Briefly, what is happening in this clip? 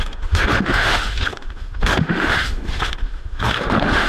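Surf water churning and splashing around a camera caught in breaking whitewater.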